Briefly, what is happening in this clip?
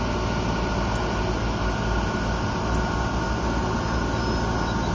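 Electric motor and pusher propeller of a small RC foam airplane spooling up.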